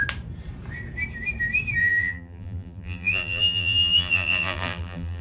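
A person whistling three held notes, each a bit higher than the one before, with a few light clicks underneath.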